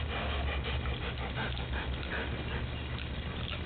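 Siberian husky sniffing and mouthing a whole raw whiting fish: irregular short wet clicks and snuffles.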